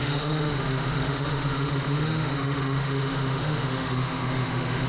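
Syma X8W quadcopter's motors and propellers buzzing steadily as it lifts off the grass, the pitch dipping and wobbling briefly a little after two seconds in and again near four seconds with throttle changes.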